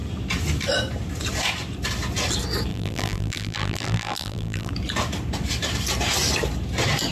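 Metal spoon clinking and scraping against a ceramic soup bowl while soup is eaten: scattered light clicks and taps.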